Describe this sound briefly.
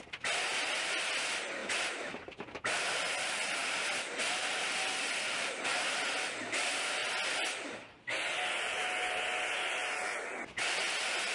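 Handheld electric HVLP paint sprayer running and spraying paint: a steady turbine whir with a rushing hiss, in several long stretches that cut off and restart abruptly.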